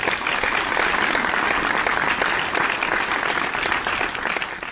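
Audience applause, many hands clapping together, thinning out near the end.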